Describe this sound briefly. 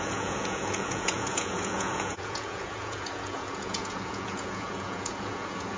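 Egg pakoras frying in hot oil in a pan: a steady sizzle with frequent crackling pops.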